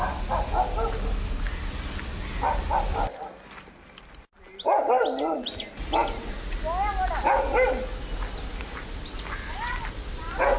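A dog barking and yipping in short bursts, about half a dozen times.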